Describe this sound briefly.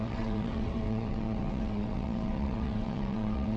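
Off-road 4x4's engine running under load as it drives along a dirt forest track.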